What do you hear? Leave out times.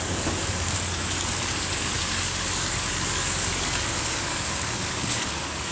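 Cars driving slowly past on a wet road: low engine sound over a steady wash of tyre and rain noise.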